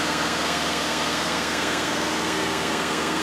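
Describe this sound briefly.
Single-engine light aircraft's piston engine and propeller running steadily in cruise, heard inside the cabin as a loud, even drone.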